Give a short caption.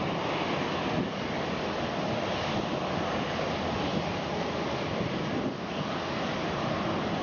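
Airbus A321's CFM56 turbofan engines running at low taxi thrust: a steady, even rushing hum with faint steady tones in it.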